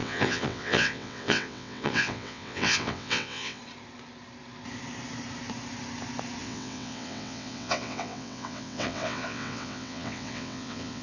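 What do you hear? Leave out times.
Metal spoon scraping and clacking against a stainless steel pot while flour is stirred into sizzling onions and fat to make a roux.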